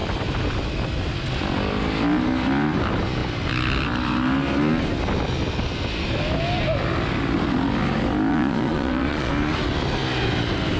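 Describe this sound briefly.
Dirt bike engine revving hard while riding, heard from the bike itself, its pitch climbing again and again through the gears, with other dirt bikes and a quad running alongside.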